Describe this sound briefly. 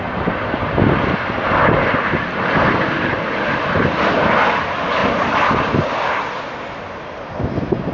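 Jet engine noise from a Boeing 737-700's CFM56 turbofans as the airliner lands and rolls out.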